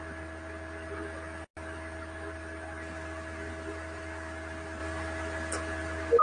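Steady faint electrical hum, then near the end a short, loud notification chime of quickly rising notes from a desktop chat app, sounding as a new message reaction pops up.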